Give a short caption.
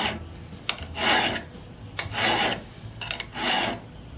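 Flat metal file scraping across the steel cutting edge of an auger bit, sharpening it by hand.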